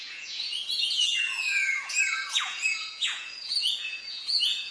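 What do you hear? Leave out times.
Samyong (golden whistler) singing energetically: a dense, unbroken run of clear whistles, steep downward-sweeping notes and quick chattering trills.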